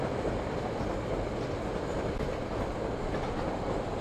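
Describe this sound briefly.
A KiwiRail freight train passing close by.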